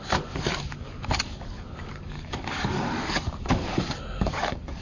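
A cardboard trading-card hobby box being cut open with a utility knife: scraping cuts and clicks of the blade and box. There is one sharp knock about two-thirds through.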